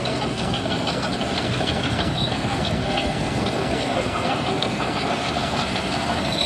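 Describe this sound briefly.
2016 Cat D5K2 LGP crawler dozer's diesel engine running steadily as the dozer drives, with the steel tracks clanking.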